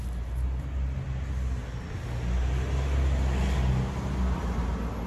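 Road traffic: a passing vehicle's engine hum and tyre noise, swelling about three to four seconds in and easing off near the end.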